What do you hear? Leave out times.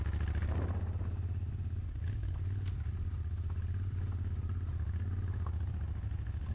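Royal Enfield Interceptor 650's 648 cc parallel-twin engine running while the bike is ridden over a dirt trail, the revs rising and falling with the throttle.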